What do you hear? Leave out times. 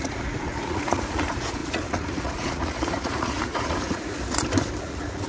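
Scattered light clicks and rattles from a parked bicycle and its basket load being handled, over a steady low hum.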